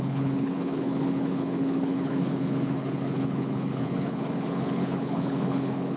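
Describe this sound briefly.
Helicopter engine and rotor noise heard inside the cabin in flight: a loud, steady drone with low tones.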